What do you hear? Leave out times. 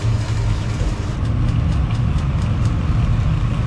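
Thin slices of meat sizzling in a frying pan on a gas hob.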